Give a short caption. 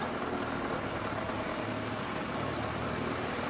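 Motor vehicle engine and road traffic noise.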